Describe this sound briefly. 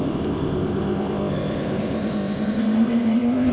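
Honda CBR600RR's 600cc inline-four engine heard from the rider's seat with wind rushing past.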